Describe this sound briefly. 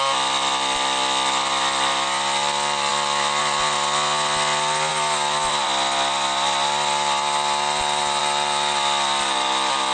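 Chainsaw running under load as it rips lengthwise through a mahogany board.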